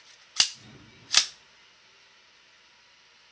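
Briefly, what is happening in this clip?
An AR-15's action being cycled by hand, giving a series of sharp metallic clacks from the bolt carrier group and charging handle.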